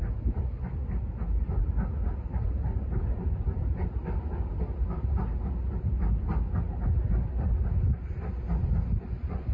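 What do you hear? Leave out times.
Steam locomotive working as it hauls a train along the line: a steady low rumble with clicking from the wheels over the rail joints.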